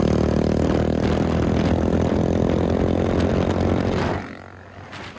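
Motorcycle engine running loud and steady while riding, through an aftermarket exhaust with its dB killer removed, so the exhaust is straight free-flow. The engine sound falls away about four seconds in.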